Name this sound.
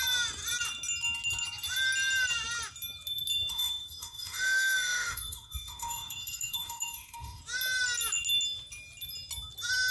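goat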